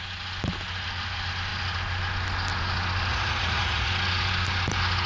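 Engine idling steadily, with a low hum that slowly grows louder and a few sharp clicks, the loudest about half a second in and near the end.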